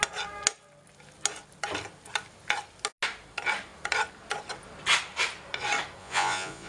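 Steel spoon stirring and scraping slivered almonds frying in ghee in a nonstick kadai, over a light sizzle. Quick scraping strokes, about three a second, start about a second in.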